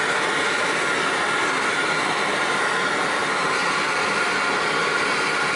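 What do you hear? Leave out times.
A few clicks.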